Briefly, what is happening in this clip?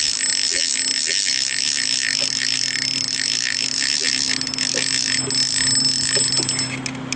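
Fishing reel cranked steadily to retrieve a cast crankbait.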